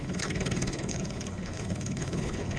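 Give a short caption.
Small outboard motor of a rental fishing boat running steadily at low revs.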